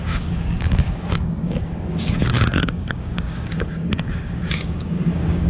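Dry laundry being handled at an open clothes dryer and wire laundry cart: fabric rustling with scattered light clicks and scrapes, busiest about two seconds in, over a steady low hum.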